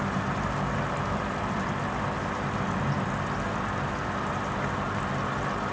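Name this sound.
machine hum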